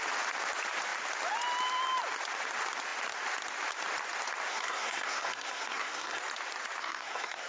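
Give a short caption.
Loud, sustained applause from a large audience clapping.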